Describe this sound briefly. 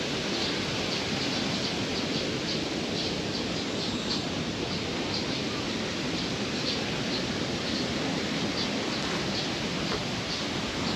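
Steady outdoor background noise in a leafy park.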